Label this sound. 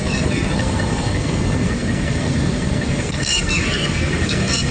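bird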